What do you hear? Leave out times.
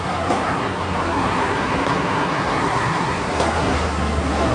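Steady hum of road traffic.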